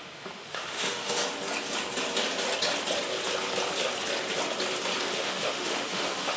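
Gasoline pouring from a plastic gas can through a funnel into an old tractor's fuel tank. It starts about half a second in and runs steadily, poured in to flush the fuel system after the sediment bowl has been taken off.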